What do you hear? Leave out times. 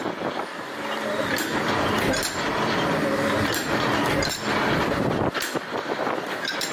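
Metal lathe running, its four-jaw chuck spinning a tractor top link against a hand-held tool pressed into the ball-end eye, with irregular metallic clatter and knocks throughout.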